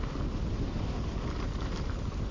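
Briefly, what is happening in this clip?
Strong headwind blasting over the microphone of a mountain biker riding downhill: steady, loud wind noise.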